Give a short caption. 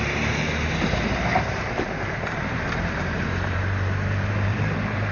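Cars driving one after another over a snow-covered road level crossing, with engines humming and tyre noise on the snowy road.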